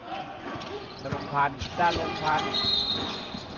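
A man's play-by-play commentary over a basketball being dribbled on a hardwood court during a game, with a brief high squeal about three seconds in.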